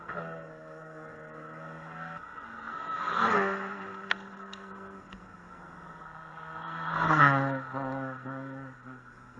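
Rally car engines revving hard as cars go flat out past on a snowy gravel stage. The tail of one pass fades at the start, then two more passes swell and fall, about a third of the way in and about three-quarters through, each engine note dropping in pitch as the car goes by. A sharp click is heard about halfway through.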